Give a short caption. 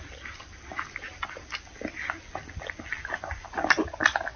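Newborn whippet puppies suckling at their mother while an adult whippet licks them.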